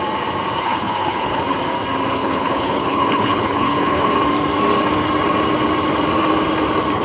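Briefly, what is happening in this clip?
Sur-Ron X electric dirt bike's motor and drivetrain whining under way.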